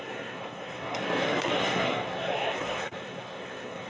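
Ballpark crowd murmur, with one sharp pop about one and a half seconds in: a pitched fastball smacking into the catcher's mitt for a ball.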